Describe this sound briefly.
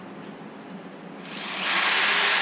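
Hilti hammer drill boring anchor holes into a concrete slab with a 12 mm bit.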